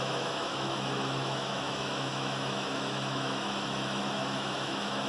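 Faber coffee machine running with a steady hum and an even hiss.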